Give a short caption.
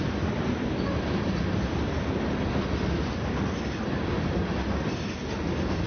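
Coal train's open-top hopper cars rolling past close by: a steady rumble and clatter of steel wheels on the rails.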